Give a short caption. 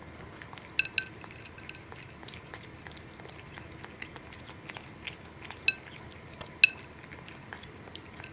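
A cat eating raw salmon off a ceramic plate: quiet chewing, with the metal barrel tag on its collar clinking sharply against the plate at irregular moments, sometimes two or three clinks close together.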